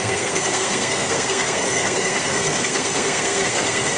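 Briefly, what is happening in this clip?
7¼-inch gauge miniature steam locomotive and its train running along the track, heard from the carriage right behind: a steady running noise of engine and wheels on rail. It is louder inside a tunnel.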